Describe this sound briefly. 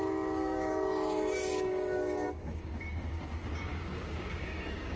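CSX track geometry train's diesel locomotive sounding its multi-note air horn in two pairs of long blasts, with the locomotive's diesel engine running steadily underneath and the rumble of the train on the rails.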